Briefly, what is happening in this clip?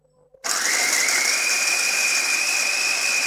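Small electric mini chopper (Sunny multi food processor) grinding green chillies.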